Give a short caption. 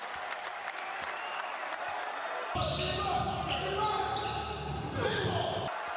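Basketball bouncing on a hardwood court amid voices and crowd noise in a large echoing hall.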